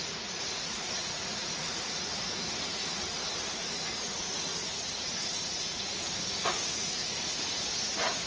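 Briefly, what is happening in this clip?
Water sprayed from a hose nozzle into the hot steel cabinet of a smoker, hissing steadily as it flashes to steam to loosen residual grease.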